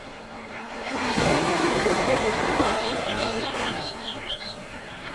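A rushing noise that swells up about one and a half seconds in and slowly fades, with a run of short, birdlike chirps over it in the middle.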